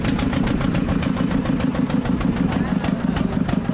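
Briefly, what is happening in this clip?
Fishing boat's engine running steadily with the boat underway, a fast, even pulse of firing strokes.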